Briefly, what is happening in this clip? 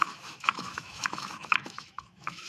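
Pestle pounding dried red chillies and salt in a small stone mortar.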